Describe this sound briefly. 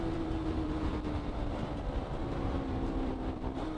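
Motorcycle engine running under way, its pitch falling and climbing again several times as speed and revs change, over a steady rushing noise.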